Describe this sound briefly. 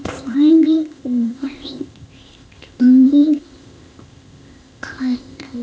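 A young child murmuring short phrases under her breath, in quiet bursts with pauses between. A loud rustle of handling noise against the microphone opens it.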